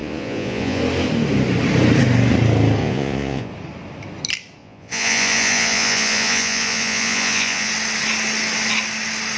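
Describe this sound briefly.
Electric drill spinning a rivet's steel pin while a file is held against it to taper it into a carburettor needle.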